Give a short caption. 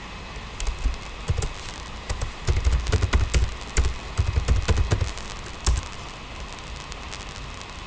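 Typing on a computer keyboard.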